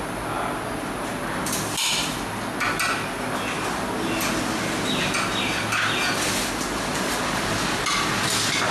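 Scattered light knocks and metallic clicks from hand tools working on an aluminium window frame, the sharpest about two seconds in, with a few fainter taps after it.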